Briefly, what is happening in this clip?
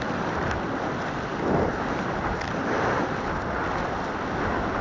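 Model rocket's F10-8 motor firing, heard through the rocket's onboard camera microphone.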